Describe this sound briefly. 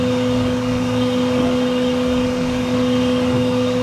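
Yama Seiki AV-1060 vertical machining center's direct-drive spindle running steadily at its maximum 15,000 RPM, a constant whine.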